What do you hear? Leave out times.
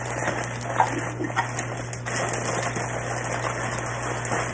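Plastic zipper freezer bags crinkling and rustling as they are handled, with sliced vegetables sliding out of one bag into another, and a few small clicks and taps among the rustle.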